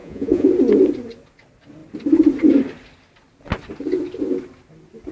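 Racing pigeons cooing in short, low, warbling phrases that repeat every second or two. A single sharp click comes a little past halfway.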